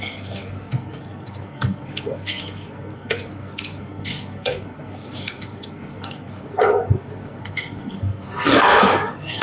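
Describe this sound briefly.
Typing on a computer keyboard.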